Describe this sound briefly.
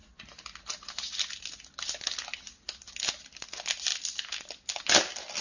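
Foil wrapper of a Pokémon Breakpoint booster pack crinkling and tearing as it is ripped open by hand.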